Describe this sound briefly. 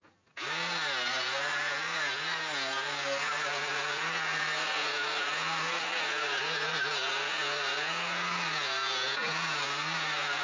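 Aerosol spray paint hissing steadily from a can. After a short break comes a louder angle grinder with a wire cup brush, its motor whining with a wavering pitch as the brush scrubs rust off a steel tube frame.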